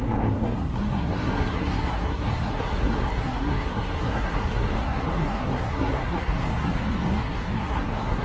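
Steady wind rush buffeting a camera microphone on a racing bicycle at speed, with road noise underneath.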